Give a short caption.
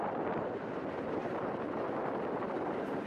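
A trial truck's engine running hard under load as the truck climbs a steep dirt mound: a loud, steady roar with no breaks.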